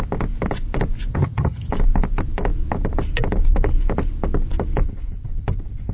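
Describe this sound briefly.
Kinetic sand in a glass crunching and crackling as a wooden tool presses and cuts through it: a dense run of tiny clicks.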